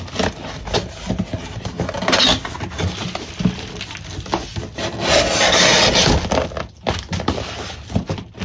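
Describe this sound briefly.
Cardboard box being handled and opened on a sheet of bubble wrap: irregular rustling, scraping and crinkling of cardboard and plastic wrap.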